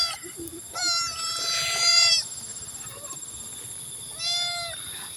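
Kitten meowing three times: a short meow, then a long drawn-out one lasting about a second and a half, then another short meow near the end.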